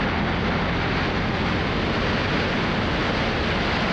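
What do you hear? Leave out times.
CFMOTO CFORCE 625 ATV's single-cylinder four-stroke engine running under way at speed, with wind rushing over the microphone.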